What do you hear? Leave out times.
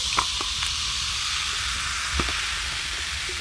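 Dark carbonated soda poured from a can into a glass mug over large ice balls, fizzing with a steady hiss and a few sharp pops and cracks.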